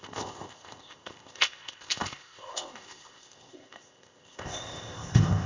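A person falling out of a pine tree: a few sharp cracks between one and a half and two seconds in, then a short falling cry. Near the end the sound cuts to a large echoing hall with a heavy thud.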